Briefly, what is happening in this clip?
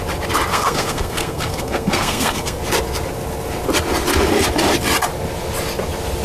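Foam insert rubbing and scraping against the plastic walls of a toolbox as it is pushed down into place.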